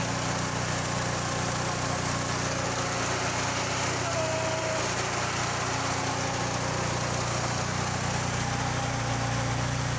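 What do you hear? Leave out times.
Ford Sierra Cosworth's turbocharged 2.0-litre YB four-cylinder engine idling steadily, heard close up from the open engine bay.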